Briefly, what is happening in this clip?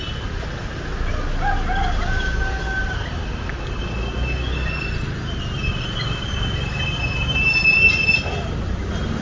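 Street traffic rumbling.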